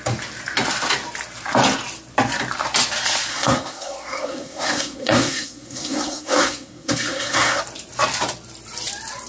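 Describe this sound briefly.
Wooden spatula stirring and folding rice through stew in a nonstick pan: soft scraping of rice, with repeated sharp knocks of the spatula against the pan.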